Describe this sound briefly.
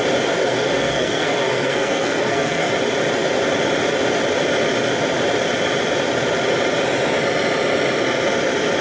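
Steady hiss of a torch flame heating a steel knife blade to draw its temper.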